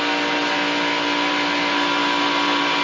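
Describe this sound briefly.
NASCAR Truck Series V8 engine running near flat-out at about 7,600 rpm on a qualifying lap, heard from inside the truck's cab. It is a steady high-pitched drone that holds an even pitch, mixed with wind and road noise.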